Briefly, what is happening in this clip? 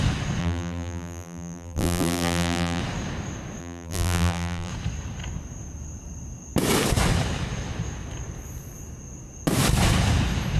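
Aerial fireworks shells bursting.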